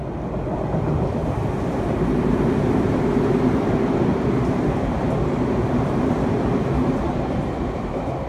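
Electric commuter train running through the station without stopping, its wheels rumbling on the rails. The sound swells to a peak about three seconds in and fades toward the end.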